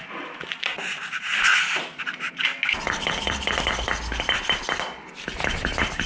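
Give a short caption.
Plastic packaging and bubble wrap being torn open and crinkled by hand, among irregular clicks and scrapes of parts being handled.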